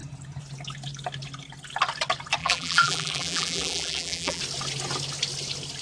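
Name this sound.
power drill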